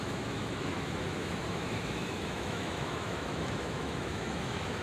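Steady, even background roar of a large exhibition hall, with no single sound standing out.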